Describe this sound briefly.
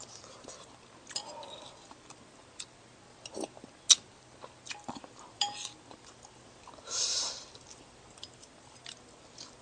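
A person eating noodles: chewing and slurping, with scattered sharp clicks and taps of a spoon and chopsticks against a ceramic bowl, and a few short louder slurps.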